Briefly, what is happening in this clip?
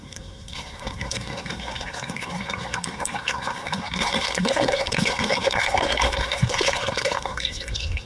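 Buffalo milk poured into a wide black pan.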